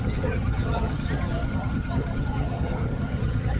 Glenshire, York, UK - Motorcycle Wheelie World Championship 2018 ...
Motorcycle Wheelie World Championship 2018 ... Elvington ... pit lane prior to the riders briefing ... lavalier mics clipped to baseball cap ...
18 August 2018